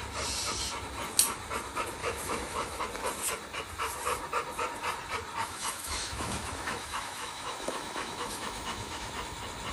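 Yellow Labrador retriever panting steadily with its mouth open, about three quick breaths a second.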